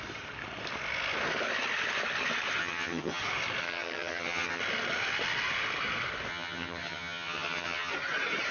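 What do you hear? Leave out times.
Brushed electric motor and gear drivetrain of a 1:16 four-wheel-drive RC drift car whining as it is driven, the pitch rising and falling over and over as it speeds up and slows through its passes.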